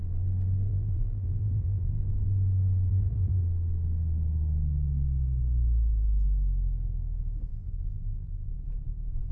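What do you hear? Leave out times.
Acura RSX Type-S's 2.0-litre K20 four-cylinder engine through a Yonaka catback exhaust, heard from inside the cabin: a deep, low note without rasp.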